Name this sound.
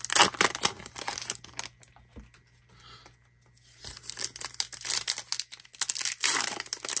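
card pack wrapper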